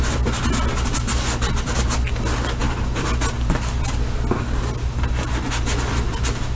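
Fingers rubbing and pressing painter's tape down onto a cloth lampshade: soft, irregular scratching and crackling.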